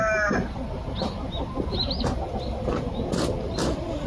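A rooster's crow ends on a long held note about half a second in. Then come a few faint sharp clicks and soft high chirps.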